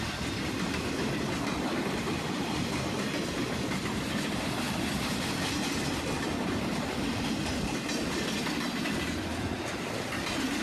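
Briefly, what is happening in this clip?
Freight train's loaded flatcars rolling past: a steady rumble of steel wheels on the rails with a run of clicks as the wheels cross rail joints.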